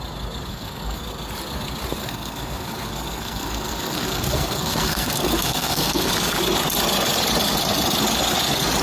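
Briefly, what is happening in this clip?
Accucraft Talgarth live-steam garden-railway locomotive and its coaches running past.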